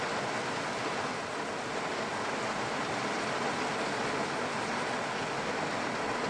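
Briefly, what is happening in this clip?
Heavy rain pouring down, a steady even hiss.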